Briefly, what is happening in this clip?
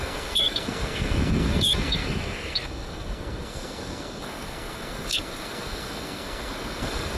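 Small shorebirds giving many short, high chirping calls, scattered irregularly, over the steady wash of surf.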